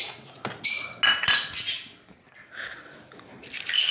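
Dry rabbit pellets rattling as they are poured from a plastic scoop into a ceramic food bowl near the end, after a few sharp clinks and knocks in the first second or two.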